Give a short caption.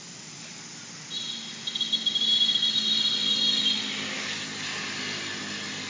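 Steady high insect buzzing in the grass.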